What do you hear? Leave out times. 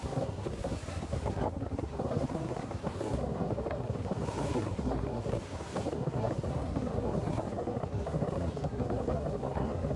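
Steady wind buffeting the microphone over the rush of churning wake water behind a fast-moving small boat.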